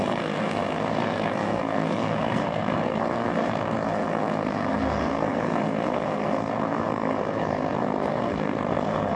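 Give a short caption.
Racing ketinting longtail boats' small 6–7 horsepower engines running flat out at high revs, a loud steady engine note.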